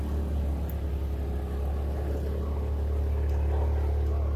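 Motor scooter engine running steadily at low speed, an even low hum with no revving.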